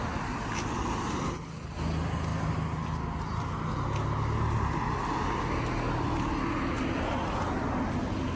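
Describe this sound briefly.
Road traffic: motor vehicles driving past, with a steady tyre and engine rumble.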